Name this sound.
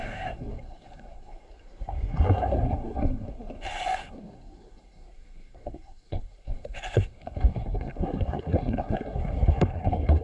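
underwater water noise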